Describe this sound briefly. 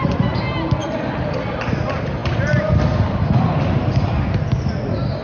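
Volleyball game in a gym: players' voices and calls between points, with a ball bouncing and a couple of short high squeaks.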